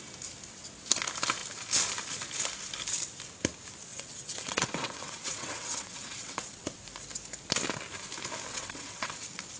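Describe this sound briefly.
Blocks of reformed gym chalk crushed and crumbled in bare hands: a steady run of irregular dry crunches and crackles as the chalk breaks apart into powder.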